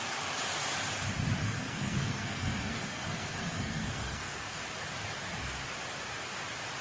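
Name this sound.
noise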